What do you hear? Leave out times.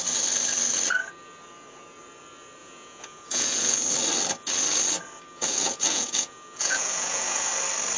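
Wood lathe turning a square Iroko blank while a roughing tool knocks its corners off.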